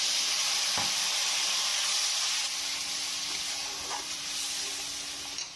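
A little water poured onto fried spice masala in a hot pan hisses in a loud sizzle that slowly dies down over about five seconds as a metal spatula stirs. After that it settles into a quieter bubbling, with a click of the spatula.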